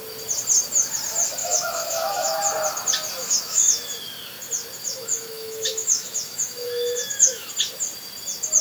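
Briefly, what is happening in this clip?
Several wild birds calling among trees: a constant stream of quick, high chirps over a steady thin high tone.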